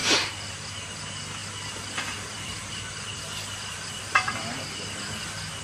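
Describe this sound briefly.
Insects chirping steadily with a fast pulsing buzz, over a steady low hum.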